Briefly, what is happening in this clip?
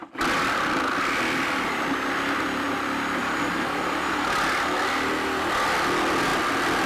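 Reciprocating saw cutting through the thin plastic wall of a large water jar.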